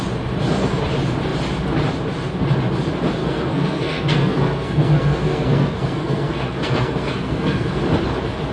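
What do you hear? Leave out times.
311 series electric train running along the line, heard from inside the carriage: a steady rumble of wheels on rail with scattered clicks over the track.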